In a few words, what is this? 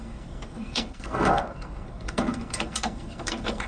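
ratchet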